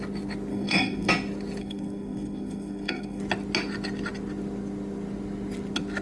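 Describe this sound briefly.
A metal table knife scraping and cutting through a sugar-dusted pancake on a ceramic plate, with several sharp clinks as the knife tip strikes the plate. A steady low hum runs underneath.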